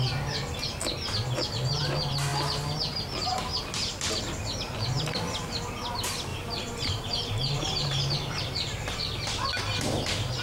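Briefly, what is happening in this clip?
Chickens clucking in a farmyard over a fast, continuous high-pitched chirping.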